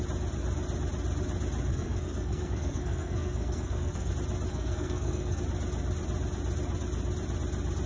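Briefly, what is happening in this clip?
Whirlpool WTW5010LW top-loading washing machine running mid-cycle: a steady low rumble with an even hum over it. The owner finds it terribly loud, like a freight train, and says Whirlpool's technician calls that normal for this machine.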